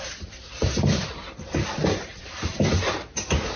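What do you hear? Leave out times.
Hands squishing and pressing ground-meat pelmeni filling in a stainless steel bowl.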